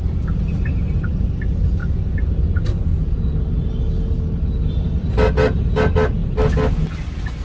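Low, steady rumble of a moving vehicle in heavy street traffic, with a quick run of short vehicle-horn toots, about six in pairs, beginning a little under five and a half seconds in.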